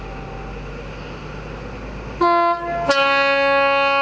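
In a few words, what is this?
train horn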